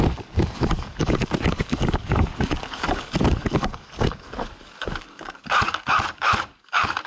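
Running footsteps with thudding impacts of about three to four a second, with gear jostling on the body. For the last two seconds or so the thudding gives way to a few rustling, scraping bursts.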